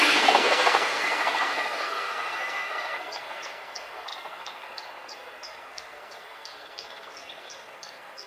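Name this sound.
train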